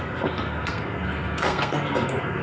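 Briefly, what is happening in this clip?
A cardboard figure box being handled and opened by hand: scattered clicks, knocks and scrapes of card against the table and fingers.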